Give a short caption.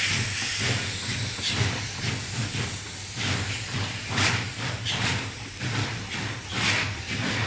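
Recorded Union Pacific Big Boy 4-8-8-4 steam locomotive pulling out with a train, played from a vinyl record: steam hissing.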